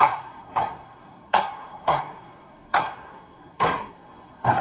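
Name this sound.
leg press machine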